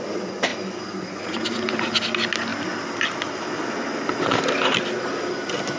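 Handling noise: scattered light clicks and knocks, a cluster of them about four and a half seconds in, over a steady low hum.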